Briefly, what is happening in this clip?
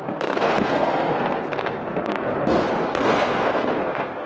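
Aerial fireworks display.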